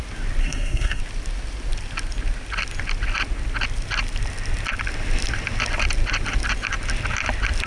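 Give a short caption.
Wind rumbling steadily on the microphone of a camera moving down a snowy ski slope.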